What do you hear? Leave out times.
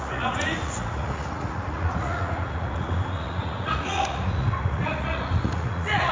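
Indistinct low voices of people talking while walking, with footsteps thudding on a paved path.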